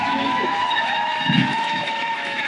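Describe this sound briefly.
Indistinct speech through a room's microphone with poor audio.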